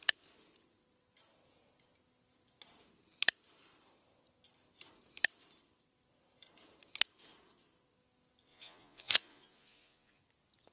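Bolt cutters snipping through old chain-link fence wire: five sharp metallic snaps about two seconds apart, then a few lighter clicks near the end.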